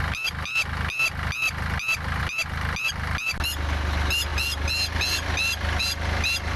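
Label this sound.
lapwing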